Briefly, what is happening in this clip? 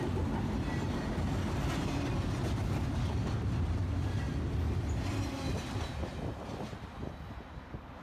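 Double-stack intermodal freight train rolling past close by: a steady rumble from the well cars, with wheels clicking over the rail joints.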